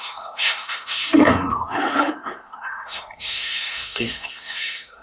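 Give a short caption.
Knocks and clunks as a paint can is loaded into an electric paint shaker.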